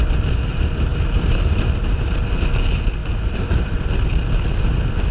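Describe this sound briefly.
Heavy wind rush on a helmet-mounted camera's microphone at road speed, over the steady running of a Kawasaki Ninja 500R's parallel-twin engine.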